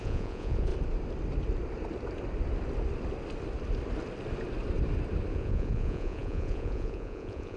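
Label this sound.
ocean waves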